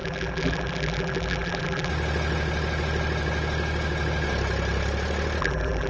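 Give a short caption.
Diesel drag truck engine idling steadily.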